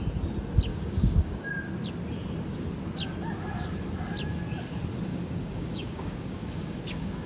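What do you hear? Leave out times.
Eurasian tree sparrows chirping.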